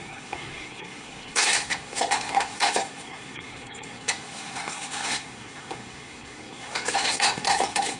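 Clicking and clattering from paint supplies being handled, in three short bursts, the first the loudest.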